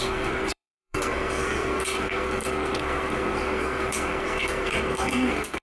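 Cooked crabs being cracked and picked apart by hand: scattered small clicks and crackles of shell over a steady faint hum. The sound cuts out completely twice, about half a second in and near the end.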